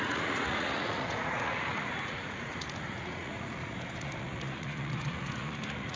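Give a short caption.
Road traffic: a motor vehicle drives past.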